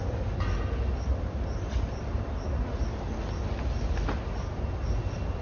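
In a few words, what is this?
insect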